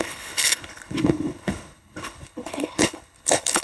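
Hands squishing and stretching a thick, glossy slime with small beads mixed in, giving soft sticky crackling and three sharp pops in the last second and a half.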